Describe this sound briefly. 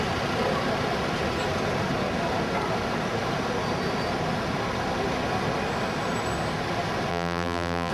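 Steady city street traffic noise, with buses and taxis running.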